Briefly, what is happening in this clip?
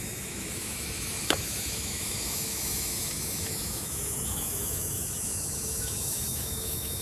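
Tail end of a double-stack container freight train rolling past, a steady rumble and hiss of wheels on rail.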